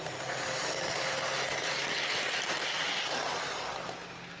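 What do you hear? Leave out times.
Heljan OO gauge Class 128 parcels DMU model running round the track pulling a load.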